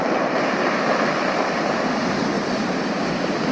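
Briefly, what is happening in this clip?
Ocean surf washing and breaking among coastal rocks: a steady, continuous rush of waves.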